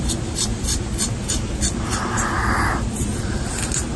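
Comb scratching through hair and against the scalp close to the microphone: quiet, short scratchy strokes about three a second, with one longer rubbing stroke about two seconds in.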